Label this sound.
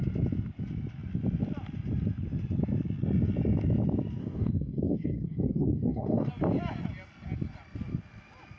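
wind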